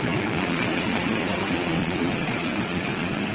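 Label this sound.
surf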